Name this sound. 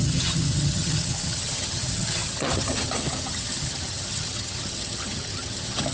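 wind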